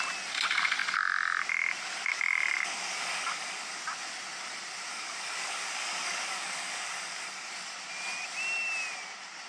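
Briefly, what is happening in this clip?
Ptarmigan giving dry, croaking rattle calls.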